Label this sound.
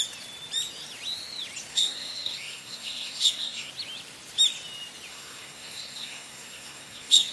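bird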